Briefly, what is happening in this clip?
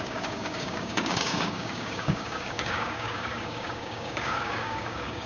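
Whole battered chicken deep-frying in a cast-iron cauldron of hot oil, the oil sizzling and bubbling steadily.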